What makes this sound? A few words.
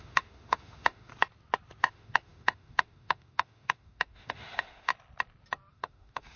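knocking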